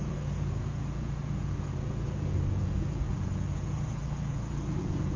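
Steady low rumble with a faint hiss over it, even throughout, with no distinct events.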